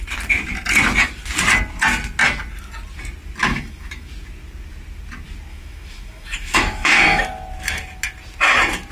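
A rusted piece of sheet steel scraping and rattling in irregular bursts as it is handled and bent against other sheet metal. The loudest scrape comes about six and a half seconds in, with a short metallic ring.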